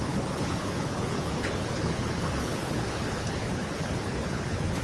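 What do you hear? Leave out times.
Tsunami floodwater rushing across the shore as a steady, even rushing noise.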